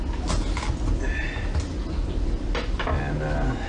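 Chef's knife cutting green beans on a wooden cutting board: a few separate sharp knocks of the blade on the board, one about half a second in and two close together near three seconds.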